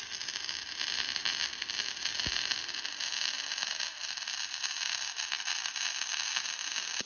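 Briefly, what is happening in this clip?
MIG welding arc burning metal-cored steel wire: a steady, dense hiss with fine crackle.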